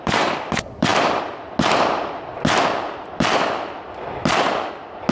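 String of about eight rifle shots from a 10.5-inch 5.56 short-barrelled AR rifle, fired a little under a second apart, each trailing off in a long fading echo.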